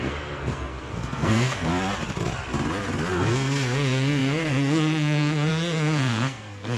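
Dirt bike engine revving hard and unevenly as it claws up a muddy, rutted slope, its pitch rising and falling with the throttle; it eases off about six and a half seconds in.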